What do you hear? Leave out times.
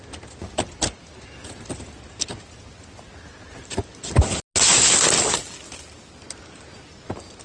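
Footsteps and brushing through dry leaf litter and twigs on a forest floor: scattered crackles and ticks.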